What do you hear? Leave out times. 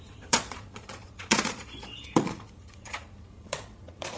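Irregular clicks, knocks and brief rustles of hands handling things around a cassette deck, over a low steady hum.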